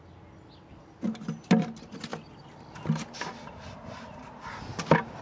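Plastic bucket and plastic net cup being handled: about six short knocks and taps, spaced unevenly.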